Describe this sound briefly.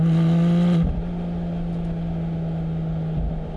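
Porsche 718 Spyder's naturally aspirated 4.0-litre flat-six with sports exhaust, pulling through the gears.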